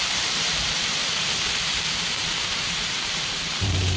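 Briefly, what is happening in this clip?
Beef patties sizzling on a hot Blackstone flat-top griddle, with four or five sharp metal clinks of the cast iron press and spatula against the steel top.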